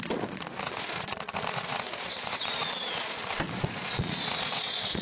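Fireworks going off: dense crackling with repeated sharp bangs. Falling whistles start about two seconds in, and several overlapping whistles build up near the end.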